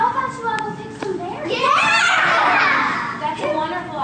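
Young girls' voices on stage: one voice speaks, then many children's voices rise together in a loud clamour about two seconds in, dying away after about a second and a half, with a few short knocks early on.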